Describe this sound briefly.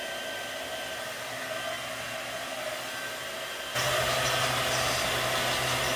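Hair dryer with a diffuser attachment running steadily while drying curly hair.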